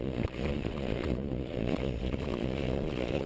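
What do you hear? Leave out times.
Hardtail mountain bike descending a gravel downhill course at speed: steady wind buffeting on the rider-mounted camera's microphone, mixed with tyres rolling over dirt and loose stones and small knocks from the bike.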